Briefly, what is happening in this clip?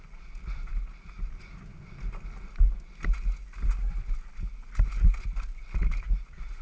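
Devinci Wilson downhill mountain bike rattling and knocking over a rough dirt trail at speed, with frequent sharp knocks over a steady low rumble.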